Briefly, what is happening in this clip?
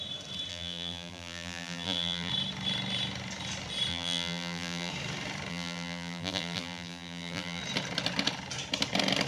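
Homemade grinder driven by an electric fan motor, running steadily with a low hum while grain rattles and grinds inside its spinning drum, milling rice into flour.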